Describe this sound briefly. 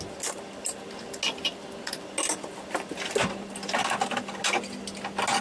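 Dry oat cereal poured from a bag into a ceramic mug.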